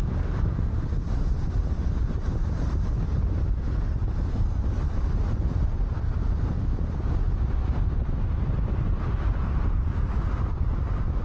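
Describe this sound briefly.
Steady road and wind noise of a car being driven: a constant low rumble with a softer rushing hiss above it, unchanging throughout.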